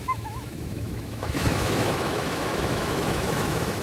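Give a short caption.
Small sea waves breaking and washing up onto a sandy beach.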